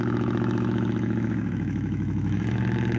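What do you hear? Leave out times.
A lifted Chevy Silverado Z71 pickup's engine revving up and down under load as the truck climbs out of a creek bed on Interco Bogger mud tires, the revs surging and dropping again and again, with two short lulls.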